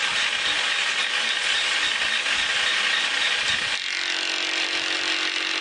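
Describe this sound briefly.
Milling machine running with its disc cutter cutting gear teeth into a turbine gear shaft held in a dividing head.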